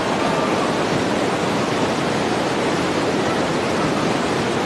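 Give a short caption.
A steady, even hiss of noise that covers the sound track, with no clear voices or whistles in it.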